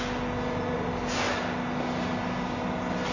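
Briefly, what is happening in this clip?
Vacuum emulsifying mixer running with a steady motor hum.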